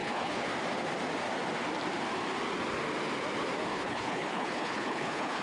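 Steady rushing of a muddy river in flood, overflowing its banks after rising far above its usual level.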